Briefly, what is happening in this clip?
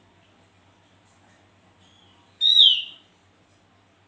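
Opior jawa (Javan grey-throated white-eye) calling.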